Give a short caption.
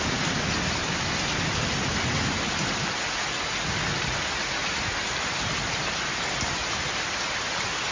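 Heavy rain drumming on a sheet-metal roof, a steady hiss, with thunder rumbling underneath.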